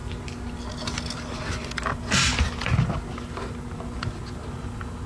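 Handling noise: one sharp knock about two seconds in, a smaller click half a second later, and a few faint ticks over a low steady hum.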